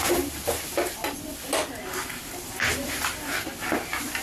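Scattered light taps and clicks of large cardboard floor-jigsaw pieces being handled and pressed into place on a wooden floor, the sharpest knock nearly three seconds in.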